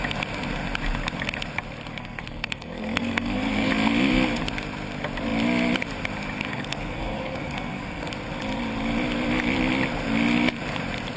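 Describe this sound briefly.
Dirt bike engine accelerating hard again and again, its pitch rising through each gear and dropping back at every shift.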